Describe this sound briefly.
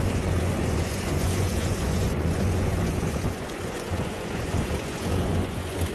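Water from a hose jet spraying up through a rooftop rack condenser's finned coil, over a steady low machinery hum, with wind on the microphone.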